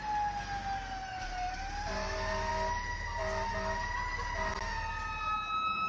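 Fire truck siren wailing down and back up, with three short air-horn blasts in the middle and the truck's diesel engine rumbling underneath. Near the end a higher, steady siren tone takes over.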